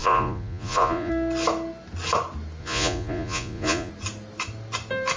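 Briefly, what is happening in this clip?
Kitchen knife cutting a peeled onion on a wooden cutting board.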